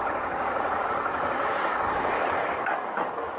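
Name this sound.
bus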